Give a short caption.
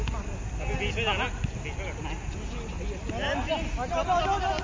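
Players calling out to each other across a five-a-side football pitch, their voices faint and scattered, with a few sharp knocks of the ball being kicked.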